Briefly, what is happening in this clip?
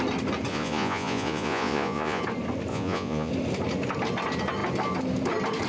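Excavator-mounted hydraulic rock breaker hammering continuously into rock, a rapid, steady pounding heard over the excavator's running engine.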